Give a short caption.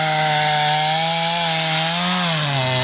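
Stihl two-stroke chainsaw running at high revs while cutting through stacked framing lumber, its pitch sagging and recovering under load.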